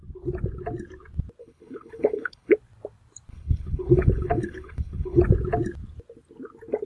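Irregular gurgling, bubbling sounds in uneven bursts with short gaps, with a few sharp clicks among them.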